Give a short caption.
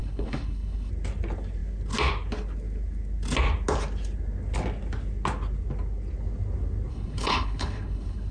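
Kitchen knife chopping courgette into small chunks on a wooden cutting board: irregular knocks of the blade striking the board.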